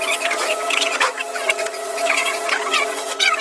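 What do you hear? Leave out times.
Fast-forwarded sound of the top cover being set back onto a packaged AC unit: squeaky, chattering scrapes and clatter of the metal panel being handled, over a steady hum.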